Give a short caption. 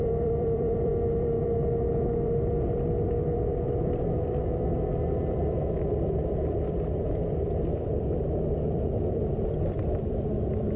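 Truck driving along a street at a steady pace: a continuous engine drone with a strong hum that drifts slowly in pitch, over road rumble.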